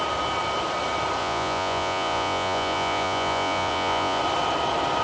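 MTH model freight train with diesel locomotives running on the layout track: a steady rolling hum of wheels and motors with a thin whine over it, growing slightly louder towards the end as the train comes closer.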